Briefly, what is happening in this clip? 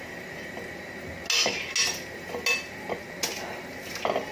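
A spoon knocking and scraping against a ceramic plate in many short clinks as chicken pieces are pushed off it into a cooking pot.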